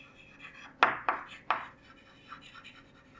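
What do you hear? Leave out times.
Chalk writing on a chalkboard: faint scratching.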